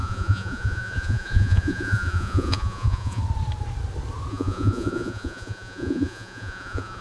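An emergency vehicle siren wailing, its pitch rising slowly for about two seconds and then falling for about two seconds, twice over. A steady low rumble runs underneath.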